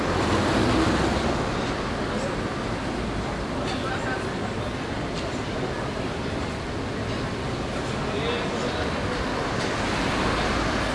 Rua Antônio Carlos - 4-000, R. da Consolação, 0130 - República, São Paulo, Brasil - Antônio Carlos - São Paulo - Brazil
At lunch time, next to Paulista, people walk around and eat. Cars and motorcycles pass by.
Recorded with Tascam DR-40 recorder and Shotgun Rode NTG 2 microphone.